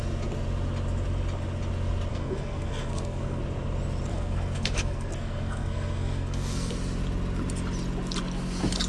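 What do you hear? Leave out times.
A boat's engine running with a steady low drone, heard inside the cabin.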